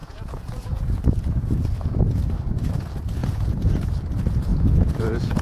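Racehorse's hoofbeats on turf, close to a camera mounted on the horse, over a heavy, continuous low rumble.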